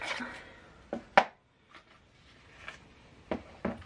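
A small box handled close to the microphone, with light rustling and one sharp snap about one and a half seconds in, then a couple of faint knocks near the end.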